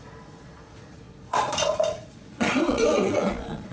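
A man coughing hard twice, about one and a half seconds in and again a second later, after swallowing a mouthful of soy sauce and vinegar.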